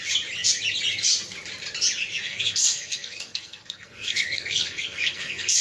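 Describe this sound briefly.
Several caged budgerigars chattering and chirping without a break, a busy warble mixed with sharper chirps and squawks.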